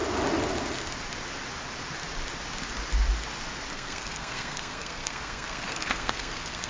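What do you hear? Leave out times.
A smouldering bundle of dry bracken tinder being blown into flame and set into a fire lay.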